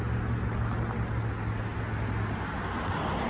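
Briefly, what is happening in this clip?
Road traffic: cars driving across a railroad crossing.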